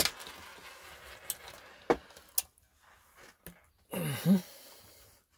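Scattered sharp clicks and taps of small metal parts being handled on a table: loose pop rivets, a spent rivet mandrel and a hand pop-rivet gun. About four seconds in there is a brief low voice sound.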